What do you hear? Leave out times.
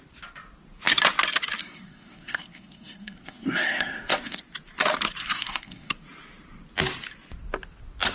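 Hatchet splitting small pieces of firewood into kindling: a string of sharp, irregularly spaced cracks and knocks as the blade strikes and splits the wood.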